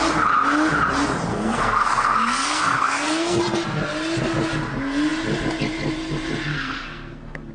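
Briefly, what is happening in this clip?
Nissan Skyline drift car sliding through a bend.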